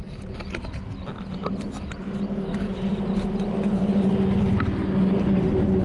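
Riding a bicycle on an asphalt highway: wind on the microphone and road noise, with a steady low hum that grows louder from about one and a half seconds in, and a few sharp clicks.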